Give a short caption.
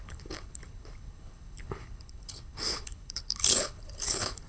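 Kettle-style potato chips being bitten and chewed, a crisp crackling crunch that goes on throughout, with louder crunches as a fresh chip is bitten a few times.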